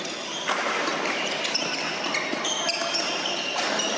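Badminton doubles rally: sharp racket strikes on the shuttlecock and shoes squeaking on the wooden court floor as the players move, over the steady din of a busy hall.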